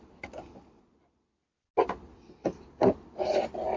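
2005 Porsche Cayenne's plastic engine air box cover being worked loose and lifted open: a few light plastic clicks, a second of dead silence, then a sharp plastic knock about three seconds in followed by plastic rubbing and scraping.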